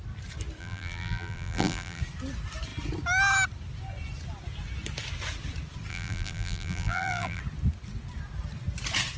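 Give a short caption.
Baby long-tailed macaque giving short, high squealing cries.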